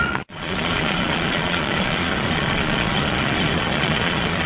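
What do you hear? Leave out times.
Aquarium air bubbler and filter running: a steady bubbling and trickling of water.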